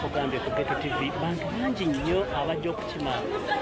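Several people talking over one another: steady overlapping chatter of voices.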